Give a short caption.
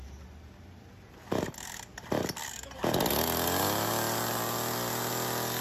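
HiKOKI CS33EDP two-stroke chainsaw engine started by hand: a few sharp pulls on the starter.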